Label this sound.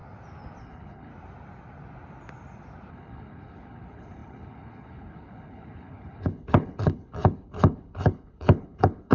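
knife chopping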